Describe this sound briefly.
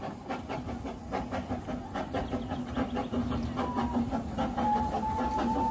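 Narrow-gauge steam locomotive 'Dolbadarn', a Hunslet 0-4-0 saddle tank, running in with its coaches. Steam hisses and the wheels click over the rail joints, growing louder as it draws near and passes.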